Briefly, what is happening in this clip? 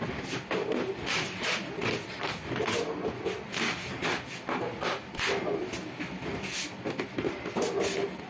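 Irregular clicks, knocks and rubbing of plastic and metal parts being handled as the back cover of an HP all-in-one computer is fitted onto its chassis and pressed into place.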